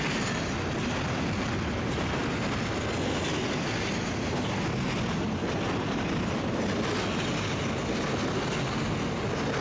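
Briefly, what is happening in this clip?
Double-stack intermodal well cars rolling past close by: a steady, loud rumble of steel wheels on rail, with repeated clicking as the wheels cross rail joints.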